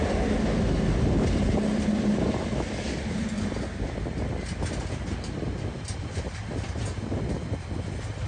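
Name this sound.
freight train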